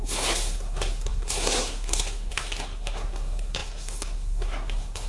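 Plastic protective wrap being pulled off a new laptop, crinkling and rustling in a series of swishes about once a second.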